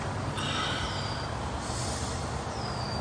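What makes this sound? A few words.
breathing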